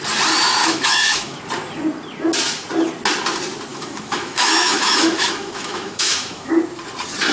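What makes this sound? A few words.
cordless drill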